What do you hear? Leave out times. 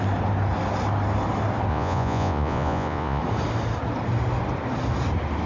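Steady street noise: a low rumble of road traffic with a hiss over it, no single distinct event.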